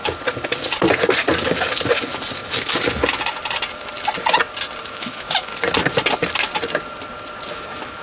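Thin plastic comic book bags and cardboard backing boards being handled: scattered crinkles, rustles and small taps, the loudest about half a second in.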